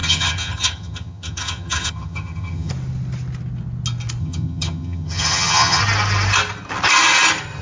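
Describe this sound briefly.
Cordless drill running in a series of bursts as it drives the screws of hose clamps tight around a mower muffler's heat shield, clamping the shield down so it stops rattling.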